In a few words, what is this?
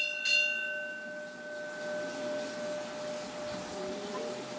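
bell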